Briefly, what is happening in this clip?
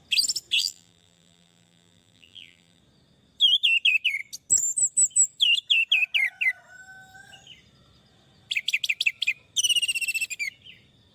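Orange-headed thrush (anis merah) singing.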